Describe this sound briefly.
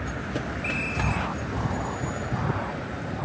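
Busy city street ambience: a steady rush of road traffic.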